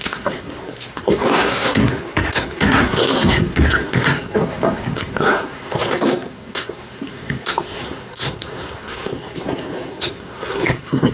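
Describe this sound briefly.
Close-up mouth sounds of a person eating with his fingers: wet chewing and lip smacks in irregular bursts, with a few sharp louder smacks.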